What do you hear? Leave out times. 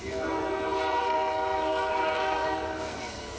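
A freight train led by GE C44-9W diesel locomotives approaches and passes, its engine rumble growing louder.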